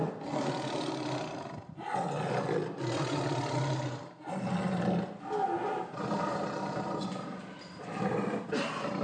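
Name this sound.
lion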